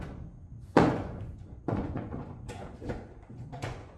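Several sharp knocks and thuds at irregular intervals, each dying away quickly, the loudest about a second in.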